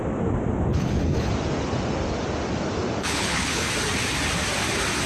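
Waterfall in full monsoon flow, rushing steadily, with wind buffeting the microphone. The hiss turns brighter about three seconds in.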